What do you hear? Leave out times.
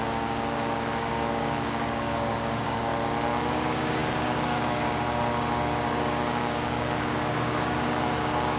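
Tandem paramotor's engine and caged propeller running steadily in flight, a constant pitched hum with a rush of noise.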